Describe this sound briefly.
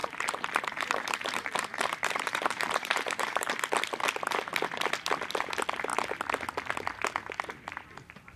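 Audience applauding.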